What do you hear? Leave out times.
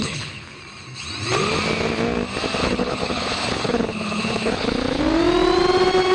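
FPV racing quadcopter's brushless motors and propellers whining, the pitch rising and falling with the throttle.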